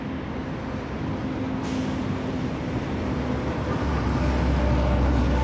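Boeing 747-400F freighter on final approach, its four jet engines' noise steadily growing louder as it nears. The high hiss of the engines picks up about one and a half seconds in, and a deep low rumble joins about three and a half seconds in.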